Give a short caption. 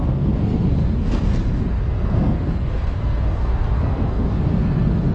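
Wind buffeting an action camera's microphone on a moving bicycle: a steady low rumble, with a few faint brief clicks.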